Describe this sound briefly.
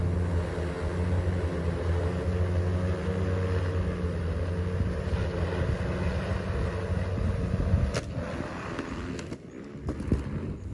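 Large six-rotor drone's propellers and motors running loud while it hovers carrying a boy, the hum wavering in pitch as the motors work to hold the load.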